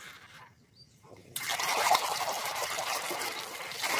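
A hand churning and splashing a tub of foamy, muddy water. The loud, continuous splashing starts suddenly about one and a half seconds in.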